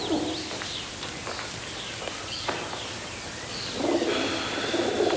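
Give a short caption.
Birds cooing at intervals.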